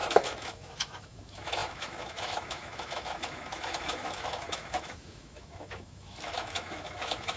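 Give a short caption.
Domestic electric sewing machine stitching through several layers of cotton and flannel, running in three short bursts with brief stops between them.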